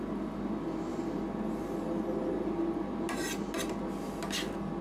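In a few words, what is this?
spatula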